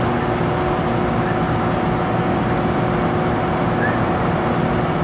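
Steady background noise with a faint, even hum at a constant level and no distinct events.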